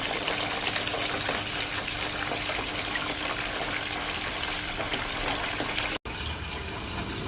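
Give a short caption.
Steady sound of running, falling water.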